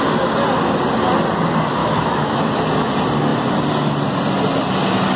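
Street traffic with cars passing, then a Mercedes-Benz OF-1722M city bus pulling in close, its diesel engine humming under steady tyre and road noise.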